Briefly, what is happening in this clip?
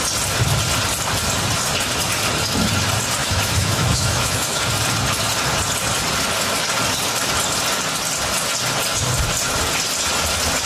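Steady rushing, water-like noise from a dance piece's soundscape played over the house speakers, with soft low thuds now and then.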